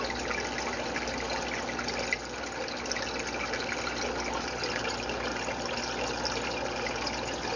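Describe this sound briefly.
Aquarium water circulating: a steady trickling, bubbling rush of water over a low, constant hum from the tank's running equipment.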